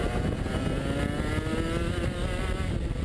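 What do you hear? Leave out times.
A 125cc two-stroke TAG kart engine heard onboard at racing speed. Its pitch climbs on the straights and drops off into the corners several times over, under steady wind rumble on the microphone.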